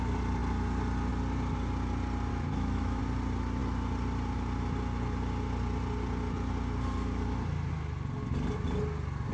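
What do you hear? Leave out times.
Small petrol engine of a four-wheel-drive motorized dump carrier running as the vehicle is driven, its speed shifting.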